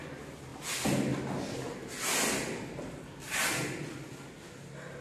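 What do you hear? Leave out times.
Kickboxing sparring.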